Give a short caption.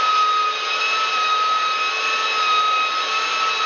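Skil handheld belt sander with an 80-grit belt running steadily while sanding the face of a cedar board along the grain: a steady motor whine over the rasp of the belt on the wood.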